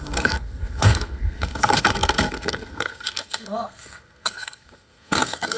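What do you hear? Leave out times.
Rubber boots stamping on the shards of a broken plant pot, cracking and crunching them: a handful of sharp cracks.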